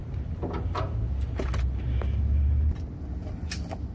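Scattered sharp metallic clicks and light knocks as a hose's metal fitting is handled and threaded onto a brass tank valve, over a low rumble.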